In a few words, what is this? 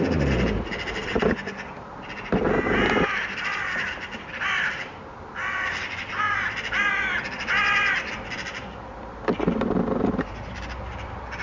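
rain and corvids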